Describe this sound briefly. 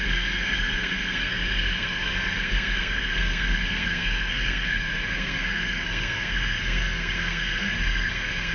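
440 super stock racing snowmobile's two-stroke engine running flat out, holding high revs with little change in pitch.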